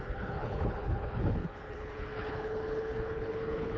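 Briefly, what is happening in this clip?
Wind rushing over the microphone of an electric bike riding at about 22 mph.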